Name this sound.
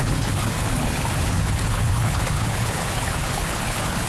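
rain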